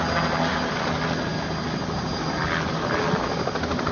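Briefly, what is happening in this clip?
Light helicopter coming down to land, its engine and rotor running: a steady low drone with a steady high whine above it.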